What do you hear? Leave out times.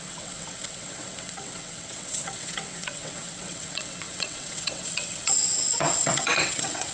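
Food frying in oil in a saucepan, with a spoon scraping and tapping against the pan.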